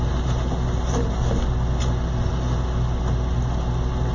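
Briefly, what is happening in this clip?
Steady low electrical mains hum, with a few faint clicks of handling on top.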